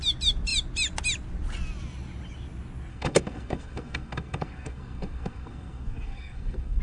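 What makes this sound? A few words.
bird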